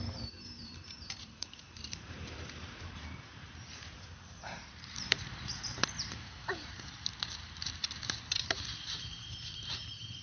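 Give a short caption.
Wood fire crackling with scattered sharp pops under corn cobs roasting in their husks.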